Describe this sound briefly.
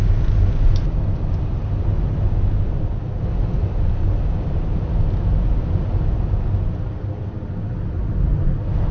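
Road and engine noise inside a moving car's cabin.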